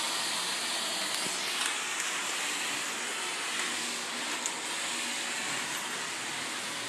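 Vacuum cleaner running steadily.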